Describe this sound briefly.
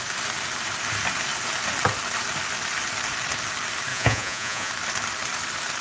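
Vegetables and saltfish sizzling steadily in a frying pan while being stirred, with three sharp knocks against the pan.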